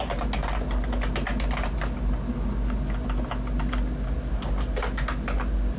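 Typing on a computer keyboard: a quick run of key clicks over the first two seconds, a few scattered keystrokes, then another short run about five seconds in.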